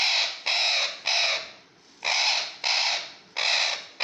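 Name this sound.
parrot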